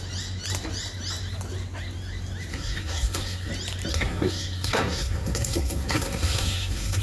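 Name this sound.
cockatoo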